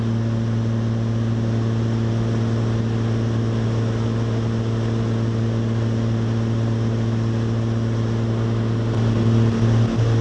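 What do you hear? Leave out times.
Steady drone of a light twin-engine propeller aircraft's piston engines and propellers in cruise, heard inside the cabin as a constant low hum.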